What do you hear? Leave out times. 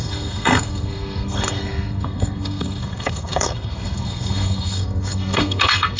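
Scattered clinks and knocks of small metal fittings and teak chair parts being handled during assembly.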